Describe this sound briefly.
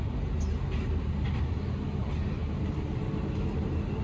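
Interior running noise of an Alstom NS-93 rubber-tyred metro train travelling through a tunnel.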